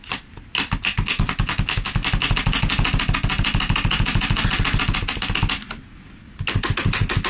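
Fingertips rubbing leftover sticker adhesive off a steelbook's plastic shrink wrap where an age-rating sticker was peeled away. Rapid rubbing strokes, about eight a second, come in two bouts with a short pause about five and a half seconds in.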